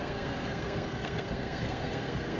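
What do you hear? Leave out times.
Steady cockpit noise of an MD-80 taxiing slowly along the runway: a low rumble and hum of the rear-mounted Pratt & Whitney JT8D engines at idle, mixed with cockpit air and fans. A few faint clicks come through.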